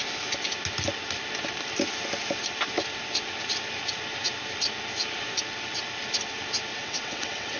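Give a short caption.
Light scattered clicks and taps of steel pliers and small RC shock-absorber parts being handled.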